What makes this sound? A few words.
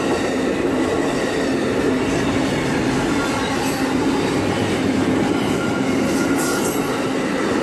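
passenger train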